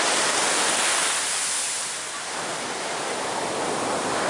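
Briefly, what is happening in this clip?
Sea waves breaking on a beach.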